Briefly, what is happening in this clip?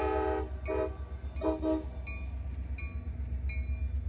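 Diesel-hauled train passing close by, its engine giving a steady low rumble.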